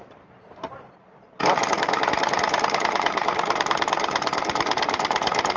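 An impact wrench hammers rapidly on the clutch housing nut of a Honda Vario 125's CVT, tightening it. It starts suddenly about one and a half seconds in after a few light clicks as the socket is fitted.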